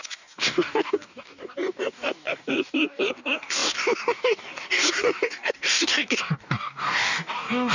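A puppy giving a fast run of short yips and whimpers, about three or four a second, with a few sharp clicks among them. About seven seconds in, a rustling hiss lasting a couple of seconds.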